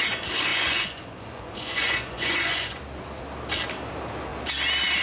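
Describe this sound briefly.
Cordless drill with a 15/32-inch bit drilling out the valve-stem hole in a dirt-bike wheel rim, enlarging it for a larger valve stem.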